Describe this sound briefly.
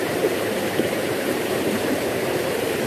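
Fast-flowing river current, a steady, unbroken rush of water.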